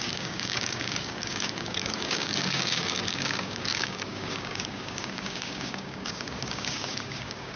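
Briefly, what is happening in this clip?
Crinkling and crunching of a Nestlé Lion Peanut chocolate bar being unwrapped and eaten: many small crackles over a steady background hum.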